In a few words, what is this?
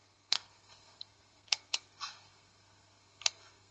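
computer clicks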